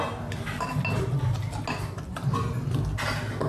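A hand scoops and scrapes wet spiced onions out of a stainless steel bowl, with several sharp, irregular clinks of the metal bowl.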